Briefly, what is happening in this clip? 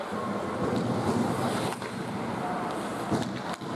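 Ice hockey skate blades scraping and carving on the ice as the players skate. A few sharp knocks come through, from sticks hitting the puck or the ice.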